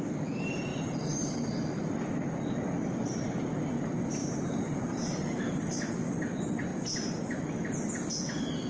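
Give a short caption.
Rainforest dawn chorus.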